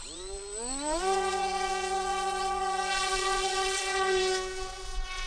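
Electric motor and propeller of an FPV fixed-wing plane throttling up at hand launch: a whine that climbs steeply in pitch over about a second, then holds a steady pitched drone as the plane flies off.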